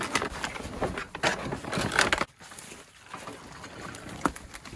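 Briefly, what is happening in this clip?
Plastic field-ration pouches crinkling and rustling as they are handled.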